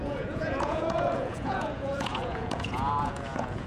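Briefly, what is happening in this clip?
Men's voices talking across an outdoor concrete handball court, with scattered sharp knocks of a small rubber handball striking the wall and the concrete, over a steady low city hum.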